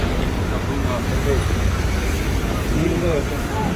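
City street ambience: a steady rumble of road traffic with faint, indistinct voices of passers-by.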